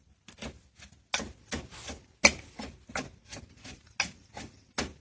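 Wooden pestle pounding in a clay mortar: a steady run of dull knocks, about two to three strokes a second, starting about half a second in, with one louder strike near the middle.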